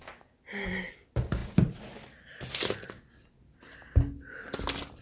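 Handling noises: a few scattered knocks and a brief crinkly rustle near the middle, with a short voiced hum about a second in.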